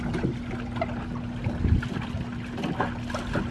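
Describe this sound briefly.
Water splashing and sloshing in a plastic kiddie pool as two Labrador retrievers wade and paw at a ball, with a garden hose trickling water into the pool. Many short, irregular splashes over a steady low hum.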